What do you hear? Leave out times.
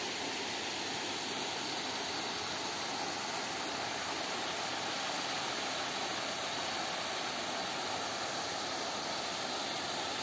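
Mountain stream rushing over boulders and small cascades: a steady, unbroken rush of water.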